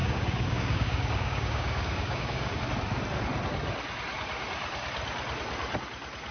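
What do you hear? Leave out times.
The 24 hp single-cylinder diesel engine of a three-wheeled công nông farm truck loaded with sand, running with a low, fast knocking chug as it drives.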